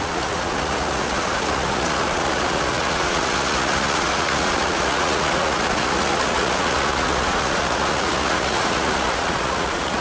Arset Ben Chebi, Marrakesch, Marokko - wind in palm trees
Marrakesh, garden Riad Denise Masson, wind in palm trees at night.
(Sony PCM D50)